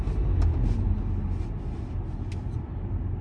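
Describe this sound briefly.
2017 Chevy Tahoe's V8 idling, heard from inside the cabin as a steady low rumble, with the alternator charging at about 14.6 volts.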